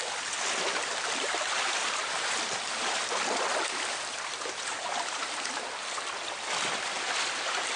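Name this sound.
lapping water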